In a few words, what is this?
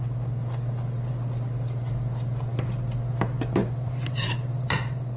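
utensils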